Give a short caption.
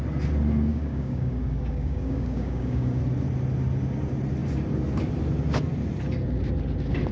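NefAZ-5299 city bus heard from inside the passenger cabin while driving: a steady low engine drone and road rumble whose pitch shifts a little with speed, with short rattling clicks here and there.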